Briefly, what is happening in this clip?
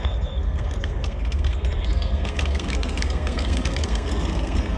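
Garden-scale model train of log bogies rolling along outdoor track, the wheels giving light, irregular clicks over a steady low rumble. A bird chirps a few times.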